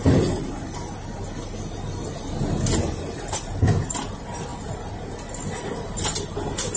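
Truck's diesel engine running steadily while the end-dump trailer's telescopic hydraulic hoist raises the bed. Two heavy thumps, one just after the start and one about four seconds in.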